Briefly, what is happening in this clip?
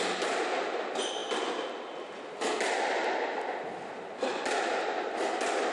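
Squash rally.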